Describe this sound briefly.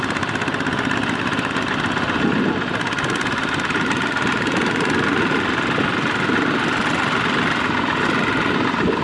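Kubota ZT140 single-cylinder diesel engine of a two-wheel walk-behind tractor running steadily under load as it drives a loaded rice trailer through deep mud. There are a few brief louder clunks.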